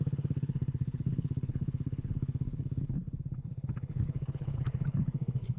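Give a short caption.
Motorcycle engine running at a steady, held throttle while the bike is ridden in circles on its back wheel, with scattered light clicks and clatter.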